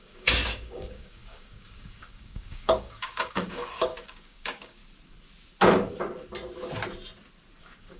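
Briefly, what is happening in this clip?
Hard objects clattering and knocking together.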